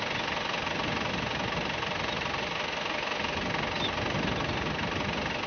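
An engine idling steadily, a constant hum that does not change.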